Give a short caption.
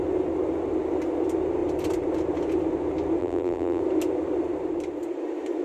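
Steady roar of an Airbus A320's jet engines heard inside the passenger cabin during the descent.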